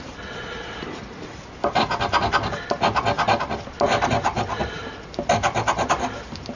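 A coin scraping the coating off a scratch-off lottery ticket: quick back-and-forth scratching strokes in several runs, starting about two seconds in.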